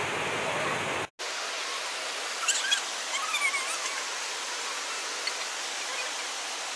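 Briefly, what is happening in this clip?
Water poured from a steel pot, splashing steadily over a pig carcass lying on plastic sheeting.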